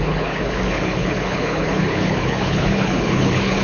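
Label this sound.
engine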